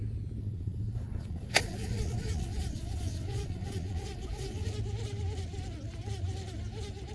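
Baitcasting reel: a sharp click about two seconds in as the handle is turned, then a steady whirring from the reel being cranked, wavering up and down in pitch, as the lure is reeled in.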